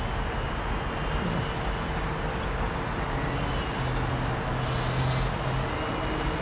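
Small electric RC plane's brushless motor and propeller (Emax 2206 1500 kV motor with an APC 8x4.1 3D prop) whining faintly in flight, its high pitch rising and falling with the throttle, over a steady background rumble.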